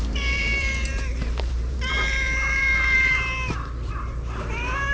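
A cat meowing three times: a short call, then a long drawn-out one, then a short rising one near the end, over a steady low rumble.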